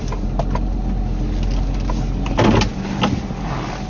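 Steady low hum of a minivan running, heard from inside the cabin, with a few faint clicks. A single short, sudden knock about two and a half seconds in is the loudest sound, followed by a lighter one.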